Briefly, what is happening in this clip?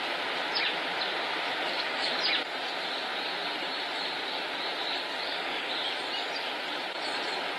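Steady rush of a shallow stream's running water, with scattered short high chirps and ticks of small birds.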